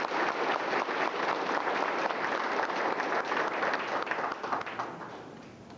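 Audience applauding, many hands clapping at once, dying away about four and a half seconds in.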